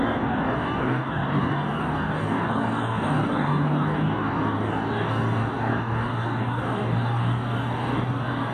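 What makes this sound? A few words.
traffic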